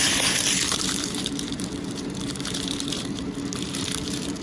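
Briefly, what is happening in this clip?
Clear plastic shrink wrap being torn and peeled off a DVD case, crinkling and crackling.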